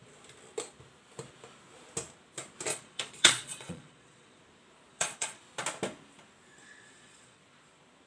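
Knocks and clatter of a RoadPro RPSL-350 12V slow cooker being handled: the unit set down on the table and its white crock insert knocked against the aluminium inner pot as it is lifted out. There are a dozen or so sharp knocks in two clusters, the loudest a little under three and a half seconds in, and the last about a second before the end.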